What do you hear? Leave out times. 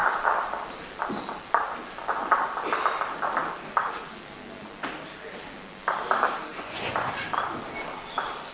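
Indoor short-mat bowls play in a large hall.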